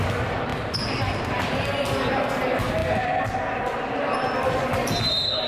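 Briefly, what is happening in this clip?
Several basketballs bouncing on a hardwood gym floor, many overlapping strikes at an uneven rhythm, with short sneaker squeaks and a murmur of many voices echoing in a large gym.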